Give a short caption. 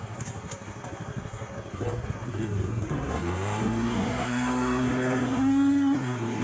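Honda Supra X125 carburetted single-cylinder motorcycle engine running as the bike rolls and slows.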